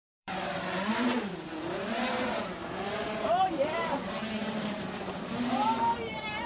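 Small quadcopter's electric motors and propellers running after a second of silence, a steady high whine underneath while the pitch slides up and down with the throttle.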